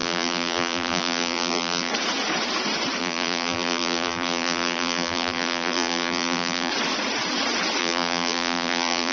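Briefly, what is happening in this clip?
Small creek cascading over rocks.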